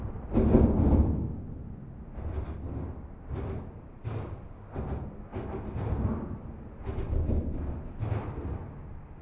Namur, Belgique - The viaduct
This viaduct is one of the more important road equipment in all Belgium. It's an enormous metallic viaduct. All internal structure is hollowed. This recording is made from the outside, just below the caisson.